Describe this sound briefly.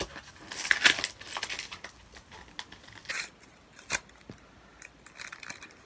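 Foil booster-pack wrapper being crinkled and torn open by hand.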